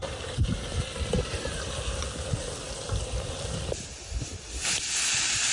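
Wood fire crackling, a steady hiss with scattered sharp pops, turning into a louder, even sizzling hiss near the end.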